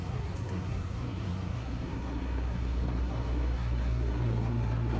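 Steady low rumble and hum of background ambience, growing slightly louder toward the end.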